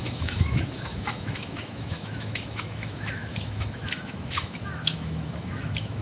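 Eating sounds: scattered small clicks of wooden chopsticks picking at rice in a plastic lunch container and soft chewing, over a low steady hum.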